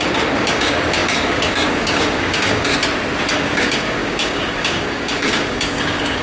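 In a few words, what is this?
level crossing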